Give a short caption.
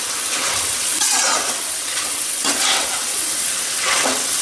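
Chicken frying in oil in a kadai, sizzling steadily.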